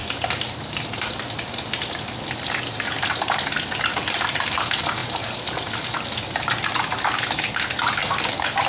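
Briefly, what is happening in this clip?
Pork meat patties shallow-frying in oil in a pan: a steady sizzle with constant spitting crackles.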